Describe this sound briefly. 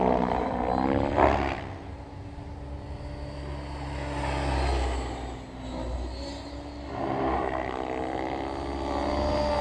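Thunder Tiger Raptor E700 electric RC helicopter in flight: the steady whine of its Scorpion motor and rotor blades grows louder and fainter as it flies around, with the pitch bending up and down on the passes.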